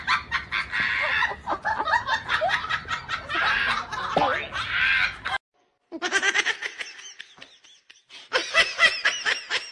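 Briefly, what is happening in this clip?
People laughing hard in quick bursts.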